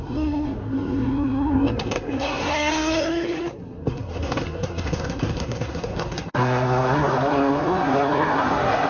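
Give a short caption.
High-performance car engines accelerating on a highway. First an engine revs up through the gears in rising steps.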